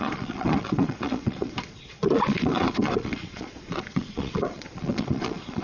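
Irregular light knocks and clatter of cocoyam corms being settled in an aluminium cooking pot, a little louder about two seconds in.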